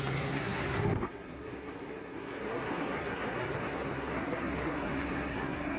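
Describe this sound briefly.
A tractor engine runs steadily, driving a mounted air-blast sprayer whose fan blows a rushing stream of air and spray.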